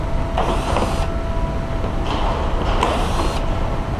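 Small power driver fitted with a T25 Torx bit spinning in two short bursts, the second longer, as it works the underbody screws, over a steady low hum.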